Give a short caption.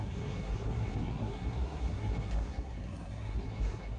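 Docklands Light Railway train running on the elevated track close by.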